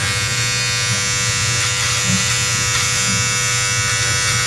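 Braun All-in-One Series 5 trimmer running with its body-trimmer head, a steady buzz as it trims sideburn hair close to the skin.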